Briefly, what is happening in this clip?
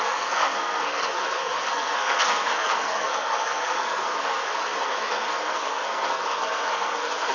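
Steady hiss of a handheld gas blowtorch flame.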